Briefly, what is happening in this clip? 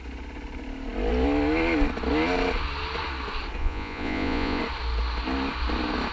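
Dirt bike engine revving up and down over and over as the throttle is worked, with a steady low rumble underneath.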